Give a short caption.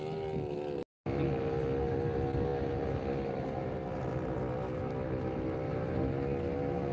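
Car engine and road noise heard from inside a moving car.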